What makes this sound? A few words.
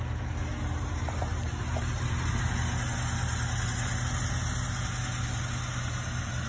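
car engine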